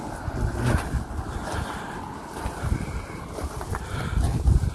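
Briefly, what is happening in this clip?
Wind buffeting a phone microphone outdoors: an uneven low rumble with a few faint clicks.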